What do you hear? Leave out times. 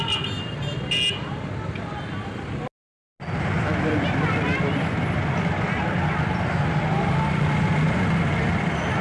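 Street traffic with a few short vehicle horn toots over shouting voices.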